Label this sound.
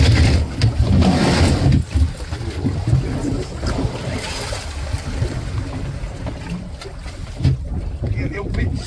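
boat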